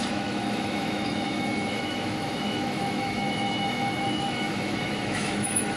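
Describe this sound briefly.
A4 cut-size paper cutting and packing line running: a steady mechanical drone with several held tones, and occasional light clicks and ticks from the moving parts.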